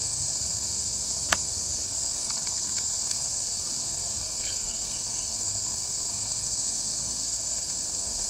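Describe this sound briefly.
A steady, high-pitched chorus of insects, with a low rumble underneath.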